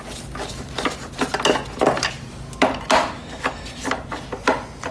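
Small Torx screwdriver working screws out of the plastic underside of a Shark Ion RV700 robot vacuum: a string of short, sharp clicks and taps at uneven intervals, the loudest about three seconds in.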